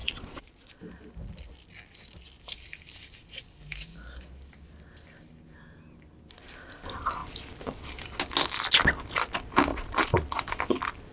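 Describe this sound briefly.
Close-miked eating of spicy marinated raw crab: bites into the sauced shell pieces crunch and squish in repeated clusters, with wet chewing between them.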